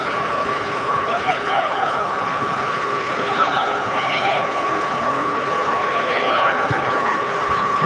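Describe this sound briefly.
Scattered shouts and calls of young players during a football match, echoing under a large air-supported dome, over a constant hum with a steady whine, typical of the blower fans that keep such a dome inflated.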